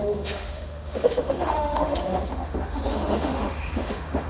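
Several Dark Brahma chickens clucking at once, their short low calls overlapping without pause, over a steady low hum.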